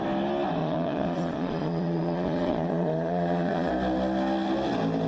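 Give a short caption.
GT3 race car engine accelerating hard through the gears.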